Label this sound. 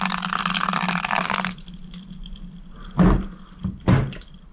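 pouring water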